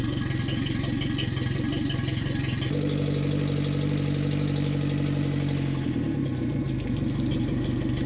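Suzuki 175 hp four-stroke outboard idling out of the water on a garden-hose flush, its note steadying about three seconds in.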